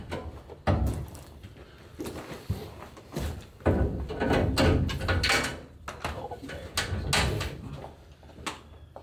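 Scattered knocks, clicks and rattles of tools and metal parts being handled while fitting a roll-up shop door, with a couple of sharper clanks in the middle.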